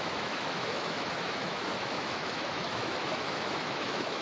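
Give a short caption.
A small creek rushing and babbling steadily over its bed, an even flowing-water sound with no breaks.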